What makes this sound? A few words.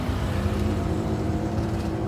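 vehicle engine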